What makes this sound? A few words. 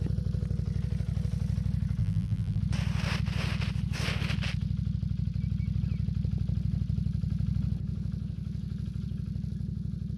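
ATV engine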